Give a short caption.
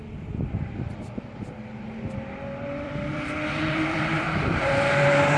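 A Porsche sports car accelerating toward the listener at speed, its engine note climbing and growing louder as it nears.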